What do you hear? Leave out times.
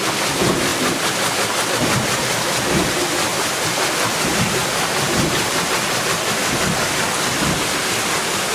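Water splashing off a wooden water wheel and rushing down its wooden flume: a steady rushing hiss with irregular splashes.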